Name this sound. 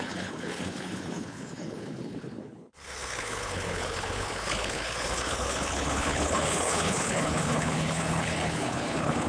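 tractor engine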